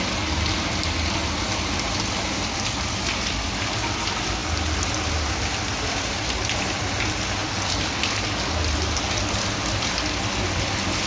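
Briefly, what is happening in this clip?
Rain falling on a wet cobblestone street.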